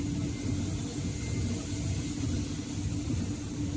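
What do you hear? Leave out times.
Facial tissue production line machinery running steadily, a constant mechanical hum with a steady tone over a low rumble.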